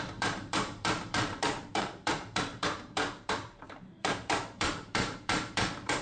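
The blunt end of a hand tool is tapped against a thin metal laptop back-panel plate, about three strikes a second with a short pause midway. The plate is being dented so it is hollowed out and no longer presses on the fan, which the owner blames for the fan's clicking noise.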